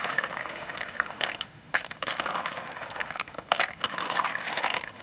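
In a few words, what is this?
snail shells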